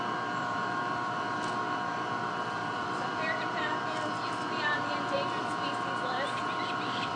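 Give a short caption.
Steady hum of power-plant machinery: a constant drone made of several tones that hold one pitch, with no change in speed.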